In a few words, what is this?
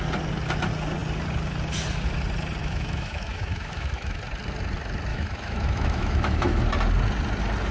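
dump truck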